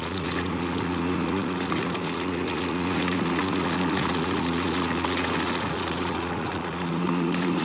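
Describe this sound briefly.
Can-Am Ryker Rally's 900 cc three-cylinder engine running at a steady, low road speed under a constant hiss of heavy rain and water spray.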